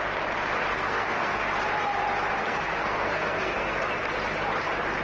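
Arena audience applauding, a steady dense clatter of clapping.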